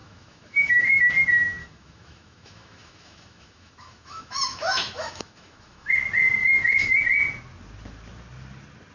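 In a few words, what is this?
whistling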